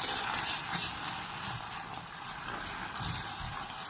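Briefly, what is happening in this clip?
Caramel sizzling and bubbling in a stainless steel saucepan as hot water hits the melted sugar, stirred with a wooden spoon.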